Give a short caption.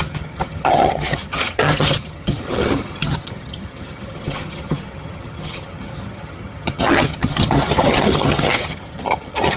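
Plastic shrink-wrap being torn and crinkled off a small cardboard trading-card box, with cardboard scraping and tapping as the box is handled and slid open.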